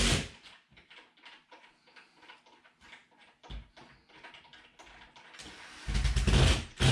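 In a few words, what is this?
cordless drill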